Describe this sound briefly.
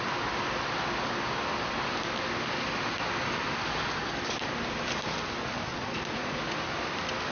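Steady faint outdoor background noise with a low hum, broken by a few scattered sharp clicks and knocks.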